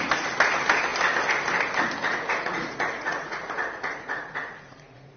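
A small group of people clapping by hand: a quick, irregular patter of claps that dies away about four and a half seconds in.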